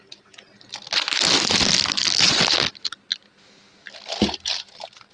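Clear plastic wrapping crinkling and crackling for about two seconds as it is handled and pulled off, then a few light clicks and a shorter rustle.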